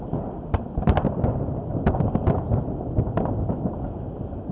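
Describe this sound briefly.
Aerial fireworks going off in an irregular, rapid run of sharp bangs over a continuous rumble and crackle, with wind noise on the microphone.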